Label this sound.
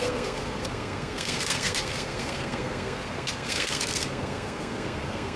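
paper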